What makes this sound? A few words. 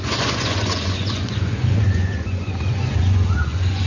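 soil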